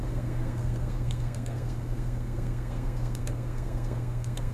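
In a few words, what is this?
computer clicks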